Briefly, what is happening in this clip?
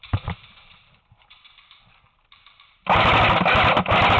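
Airsoft electric gun firing on full auto at close range.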